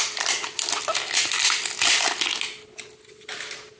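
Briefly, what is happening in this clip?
Plastic shrink-wrap sleeve being slit and peeled off a plastic capsule ball by hand.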